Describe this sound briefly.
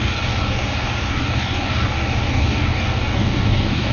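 Large Bandsaw36 band sawmill running steadily, its blade cutting lengthwise through a kapok log as it is fed along the carriage table.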